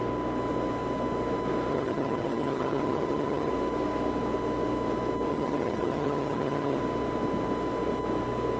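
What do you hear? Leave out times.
Steady drone of a boat's engine under way, mixed with the rush of wind and wake, with a constant high tone over it.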